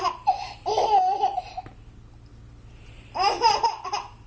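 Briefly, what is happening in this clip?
Baby laughing in four high-pitched bouts of giggling, over a faint steady hum.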